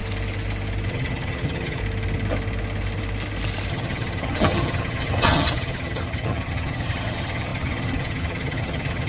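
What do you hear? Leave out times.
Bull SuperSmart backhoe loader's diesel engine running steadily under load as its bucket digs into hard, stony soil, with a mid-pitched whine that comes and goes and several sharp knocks and clatters of the bucket against rock.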